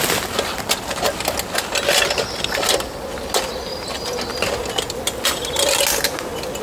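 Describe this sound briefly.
Rustling of bags and camping gear being handled and stowed inside a hollow log, with scattered clicks and knocks.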